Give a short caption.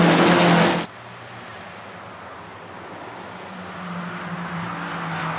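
Škoda Octavia Cup race cars running past in a pack at high revs, several engines overlapping and growing louder as they approach.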